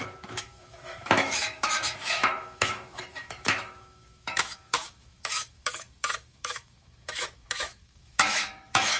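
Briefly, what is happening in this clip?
Metal spatula and bench scraper scraping and clanking in quick strokes across a hot steel griddle top, while water squirted onto the hot surface sizzles into steam, softening the hardened sugary sauce so it lifts off.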